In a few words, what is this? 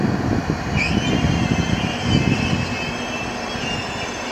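train wheels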